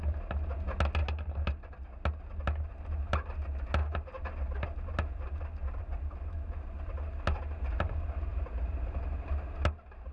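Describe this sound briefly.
Vehicle driving over a rough dirt track: a steady low rumble with frequent irregular knocks and rattles as it hits bumps.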